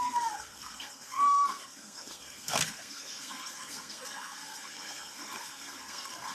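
Handling noise from a smartphone being pressed into a clear plastic protective case, with a sharp click about two and a half seconds in. Two short high tones come before it, one near the start and a louder one about a second in.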